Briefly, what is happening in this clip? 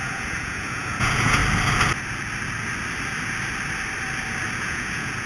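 Small go-kart engines running at the track.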